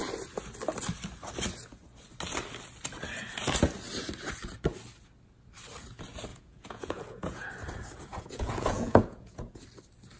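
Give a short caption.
Paper packaging being handled and unwrapped: a paper shopping bag, a ribbon-tied cardboard gift box and its paper lining rustling and crinkling in irregular bursts, with several louder rustles.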